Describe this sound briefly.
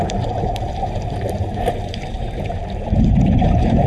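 Underwater sound of a scuba diver's breathing.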